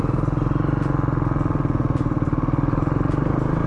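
Motorcycle engine running steadily at low speed, heard close from the rider's own bike, with a fast, even pulsing beat.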